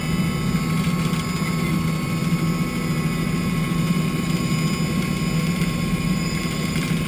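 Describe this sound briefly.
Helicopter engine and rotor running at a steady pitch during lift-off and climb-out, heard from inside the cabin.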